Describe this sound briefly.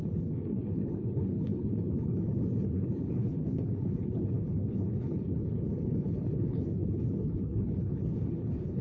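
Steady low rumble inside a jet airliner's cabin on approach to landing: engine and airflow noise carried through the fuselage.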